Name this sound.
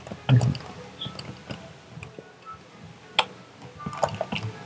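screwdriver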